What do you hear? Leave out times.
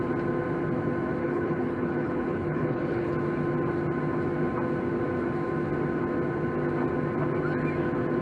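Steady hum inside an airliner cabin as it taxis after landing: engines at idle and cabin air, with several steady tones over an even rush.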